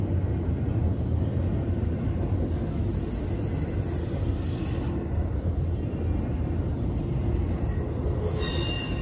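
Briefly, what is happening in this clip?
Freight train rolling past on the rails.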